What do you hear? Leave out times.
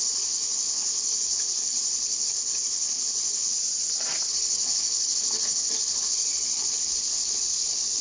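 Steady high-pitched chorus of insects, with scattered light knocks as hollow bricks are set down on gravel.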